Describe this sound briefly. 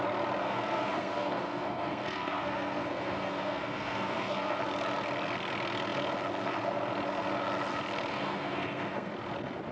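MD 500 light turbine helicopter hovering close by, its rotor and engine giving a loud, steady drone with an even hum underneath.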